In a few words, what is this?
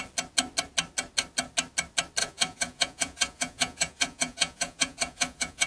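soundtrack pulse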